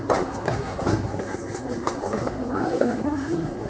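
Indistinct chatter of children's voices in a classroom, with a few sharp knocks.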